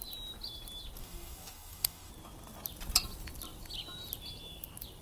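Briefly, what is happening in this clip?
Small backyard songbirds chirping and calling in short, scattered notes.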